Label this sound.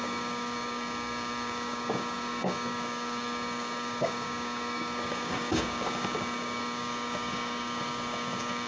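mains hum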